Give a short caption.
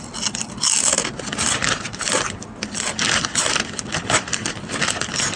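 Crisp chicharon baboy (fried pork rinds) being bitten and chewed close to the microphone: sharp crunches in quick runs.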